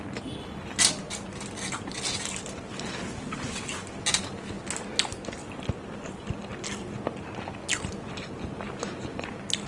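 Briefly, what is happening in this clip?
Close-miked chewing of masala-fried hard-boiled eggs.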